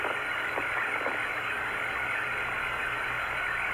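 Steady hiss of the Apollo 17 air-to-ground radio link with nobody talking, with a faint steady high tone and a few soft clicks.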